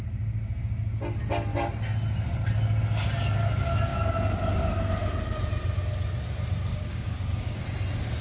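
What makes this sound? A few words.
freight train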